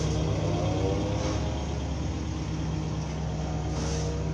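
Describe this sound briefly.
Diesel engine of a yellow road-rail wheeled excavator running steadily as the machine rolls slowly past along the track.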